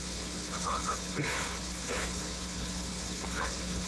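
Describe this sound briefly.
Steady electrical mains hum on a home camcorder recording.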